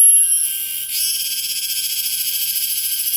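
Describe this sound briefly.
Loud, shrill chorus of tropical forest insects.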